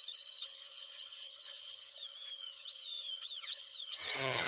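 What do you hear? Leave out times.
Rotary tool with a thin cut-off disc cutting a steel bolt.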